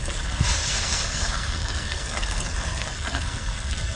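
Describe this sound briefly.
Steady hiss of moving water.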